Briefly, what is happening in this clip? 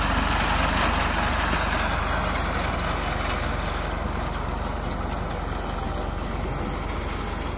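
Massey Ferguson 260 tractor's diesel engine running under load as it pulls a reaper binder cutting standing wheat.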